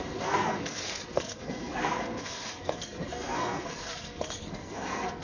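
Automatic cartoning machine running in a regular cycle, each stroke about every one and a half seconds making a short rising-and-falling sound, with clicks and rattles between.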